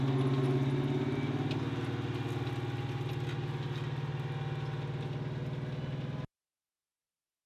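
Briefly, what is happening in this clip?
Bradley-based tracked armored vehicle driving by, its engine running with a whining tone and its tracks rolling.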